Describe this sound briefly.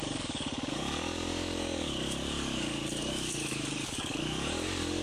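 2019 KTM 350 EXC-F's single-cylinder four-stroke engine running under load. Its revs surge and drop several times as the bike works up a steep, loose, rocky climb with almost no traction.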